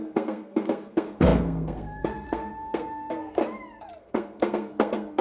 Leuven, Belgique - Gay pride parade
Gay pride parade passes through the city, with drums and whistles.
Leuven, Belgium, 13 October 2018, ~12:00